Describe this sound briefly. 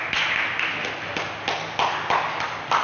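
Table tennis ball clicking sharply on table, bat and floor: a quick, uneven series of clicks with a short ring of the hall after each.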